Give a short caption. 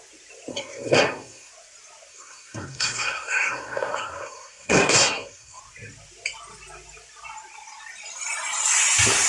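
Metal cookware being handled: several sharp clanks with brief ringing and quieter rattling between them.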